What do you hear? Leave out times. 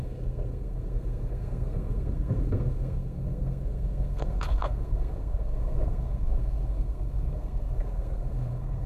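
Steady low rumble of engine and road noise inside a Mahindra Scorpio's cabin as it drives slowly through city traffic.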